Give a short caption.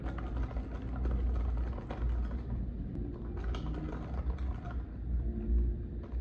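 Ice cubes clicking and rattling in a plastic cup of iced latte as a straw stirs it, in short irregular clusters over a steady low background hum.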